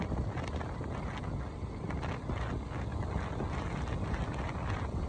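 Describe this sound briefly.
Motorbike engine running as the bike rides along a street, with wind buffeting the microphone and road noise.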